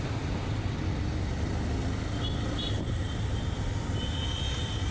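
Road traffic noise while riding through city streets: a steady, loud rumble of engines and road with no break. A few faint short high tones come in around the middle and near the end.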